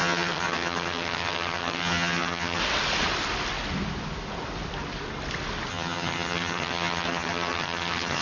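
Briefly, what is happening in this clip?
Small waves breaking and washing up over a sandy, rocky shore.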